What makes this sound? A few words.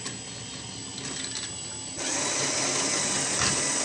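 toy motor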